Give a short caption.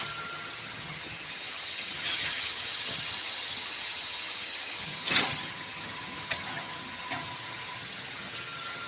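Heat transfer machine for 5-gallon plastic water bottles at work: a steady hiss with clicks and clunks from its mechanism and several short beeps.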